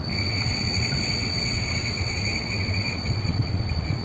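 Shrill steady wheel squeal from a WM-15A track trolley and its ballast wagon rolling slowly through a curve, several high tones sounding together. It sets in just after the start, over a low rumble.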